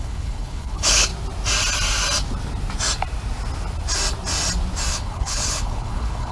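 Can of Dust-Off compressed air hissing in seven short bursts, the second the longest, as it is blown through a Mercury outboard's speedometer pickup and speed tube to clear out any water.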